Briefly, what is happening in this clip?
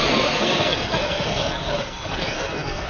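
Large Traxxas X-Maxx RC monster truck with a Hobbywing Max5 brushless system driving on sand: the electric motor whines, wavering in pitch, over a loud hiss.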